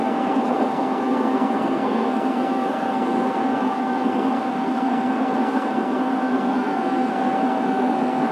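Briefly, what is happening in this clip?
Fukuoka City Subway 2000 series electric train running, heard from inside the car.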